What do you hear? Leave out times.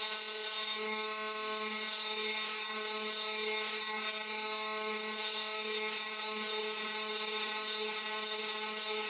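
Gobege 20V cordless tire inflator's compressor running continuously under load as it pumps up a car tire, pressure climbing from about 25 to 33 PSI toward its 35 PSI cutoff.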